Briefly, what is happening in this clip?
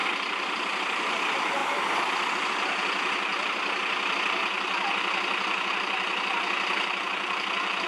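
Diesel engines of parked fire engines and emergency vehicles idling with a steady rumble.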